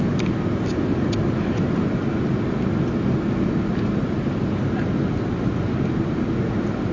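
Steady low rumble of an Airbus A330-200's engines and slipstream heard inside the passenger cabin during the descent to land, with a few faint ticks over it.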